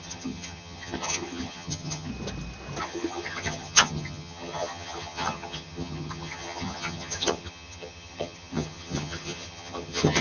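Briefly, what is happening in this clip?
Irregular knocks, clunks and thumps on a small boat's hull as someone moves about and handles things in it.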